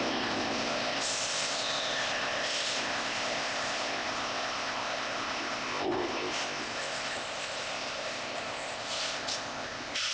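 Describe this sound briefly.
Railroad work train rolling along the track.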